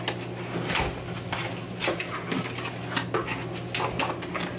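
A small cardboard box being handled and opened by hand: scattered taps, knocks and rustles of the cardboard and its flaps, the sharpest knock about a second in, over a steady low hum.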